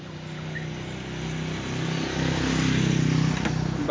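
A motor vehicle engine going past, its hum growing louder for about three seconds and then easing slightly.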